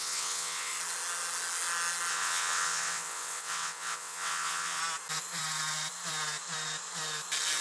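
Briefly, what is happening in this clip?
Handheld electric rotary tool with a small sanding drum running at a steady high whine as it grinds a joint into a wooden lure body.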